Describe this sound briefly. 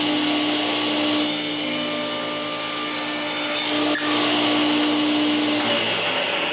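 Table saw running and ripping an oak board into thin strips, with a steady whine and the noise of the blade in the wood.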